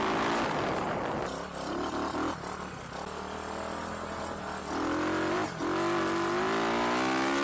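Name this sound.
motorcycle engine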